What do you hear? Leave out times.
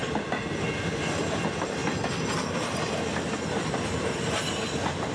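Freight train of continuous welded rail cars rolling past, its wheels clattering and clicking steadily over the track.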